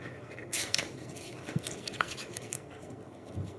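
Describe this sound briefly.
A sheet of white paper being handled and folded on a tabletop.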